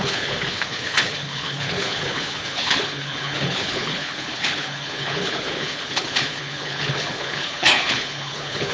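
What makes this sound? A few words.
packaging machine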